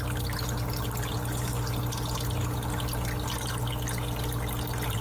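Aquarium water trickling and splashing steadily, as from a filter's return flow into the tank, over a steady low hum.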